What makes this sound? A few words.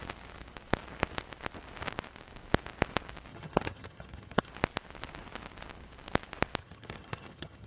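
crackle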